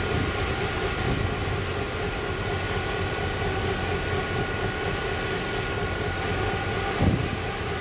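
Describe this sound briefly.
Steady loud mechanical drone of container-terminal machinery heard from inside a truck cab, with a constant high whine and a couple of dull knocks.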